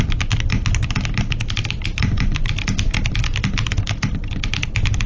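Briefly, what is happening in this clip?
Rapid, continuous typing on a Ginkgo65 Pro custom mechanical keyboard: lightly lubed Cookies and Cream tactile switches in an aluminium plate on aluminium gaskets with no foam and a flex-cut PCB, under PBT keycaps.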